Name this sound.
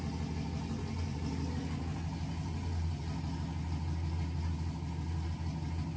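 truck engine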